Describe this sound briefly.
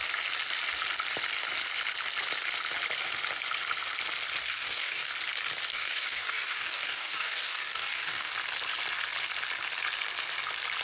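Whole fish shallow-frying in hot oil in a pan: steady sizzling and crackling.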